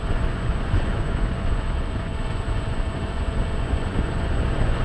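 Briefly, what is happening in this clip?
Wind rushing over the microphone of a HawkSky electric RC plane's onboard camera in flight, mixed with the steady drone of its motor and propeller.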